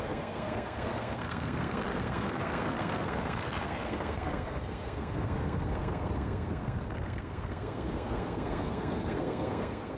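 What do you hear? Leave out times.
Small motorboat running under way at speed, its engine noise mixed with water rushing past the hull and wind buffeting the microphone, the rush swelling and easing a little.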